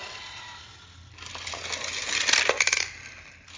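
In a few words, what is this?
toy train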